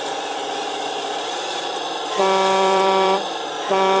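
Truck air horn sounded twice, each blast about a second long, from the radio-controlled MAN logging truck's sound system. Under it is a steady whir of the model's drive motor and gears as it crawls along.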